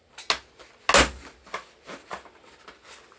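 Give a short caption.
Plastic computer keyboard being taken apart by gloved hands with a screwdriver: scattered sharp clicks and knocks of the plastic case and tool.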